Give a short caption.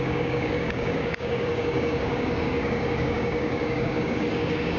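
Steady mechanical drone: a machine running with a constant, even hum that holds one pitch throughout.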